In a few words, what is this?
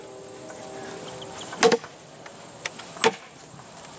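knife chopping wood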